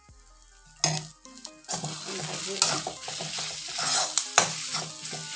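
Steel spoon stirring and scraping mashed potato and egg frying in oil in a kadai, with sizzling. A sharp scrape comes about half a second in, and quick continuous mixing strokes follow from about one and a half seconds in.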